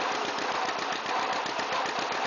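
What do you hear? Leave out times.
John Deere 60 tractor's two-cylinder engine running steadily while driving, with a rapid, even exhaust beat.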